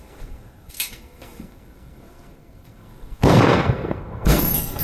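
A couple of faint clicks, then a loud handgun shot about three and a half seconds in, ringing off into a fading tail, and a second sharp bang about a second later.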